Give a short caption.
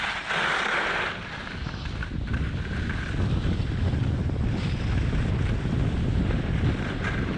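Wind rushing over the microphone of a skier moving downhill, with skis hissing and scraping on groomed snow.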